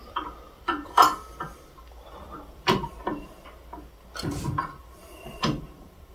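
Scattered light clicks and knocks of the metal parts of a hand-set clay pigeon thrower being handled and fitted together, about half a dozen over several seconds.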